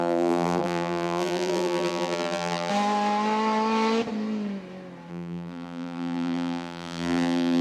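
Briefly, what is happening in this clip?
Rally cars at full throttle on a stage, one after another. Each engine's pitch climbs hard through a gear, drops at the shift and climbs again.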